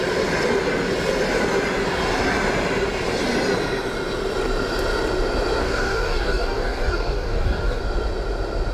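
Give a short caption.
A passenger train hauled by an electric locomotive rushing past at speed: a loud rush of wheels and air.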